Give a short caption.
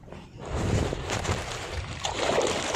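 Shallow water sloshing and splashing in irregular bursts.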